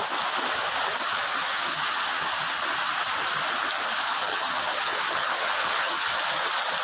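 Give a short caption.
Heavy rain falling steadily on leaves: a dense, even hiss with occasional sharper ticks of single drops.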